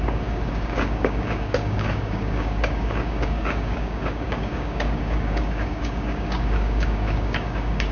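Raw lettuce being chewed: faint, irregular crisp crunches, a few per second, over a low steady hum.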